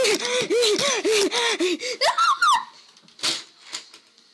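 A girl laughing wildly in quick, repeated whoops that climb into a high squeal a little over two seconds in, then break off. A single knock follows about a second later.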